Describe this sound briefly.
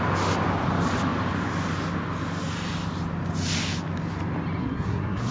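Night street ambience: a steady low hum.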